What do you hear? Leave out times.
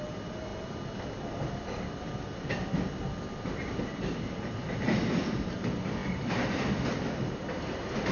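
New York City subway C train heard from inside the front car as it pulls out of a station and runs through the tunnel.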